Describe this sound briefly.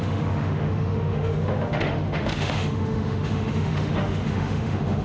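Hitachi ZX210 amphibious excavator's diesel engine running steadily, with a steady whine over it and several sharp cracks or knocks scattered through.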